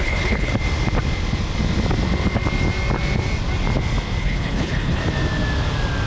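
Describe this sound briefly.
A road vehicle's engine running under way.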